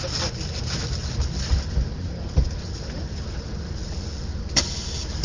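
Low, steady rumble of a vehicle driving, heard from inside the cabin: engine and road noise, with a couple of thumps about one and a half and two and a half seconds in and brief sharp noises near the end.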